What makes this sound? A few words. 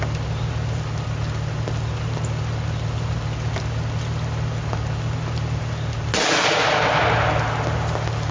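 revolver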